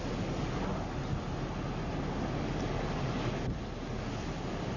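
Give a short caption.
Strong, gusty wind buffeting the microphone over the rush of choppy lake waves.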